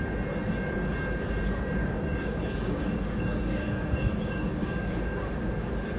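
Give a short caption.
Passenger train cars rolling steadily past a level crossing: continuous wheel and rail rumble, with the crossing's warning bell ringing as a steady high tone over it.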